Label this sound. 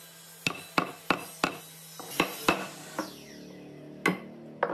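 wood knocking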